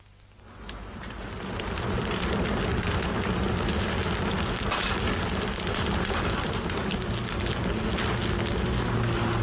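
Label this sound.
fire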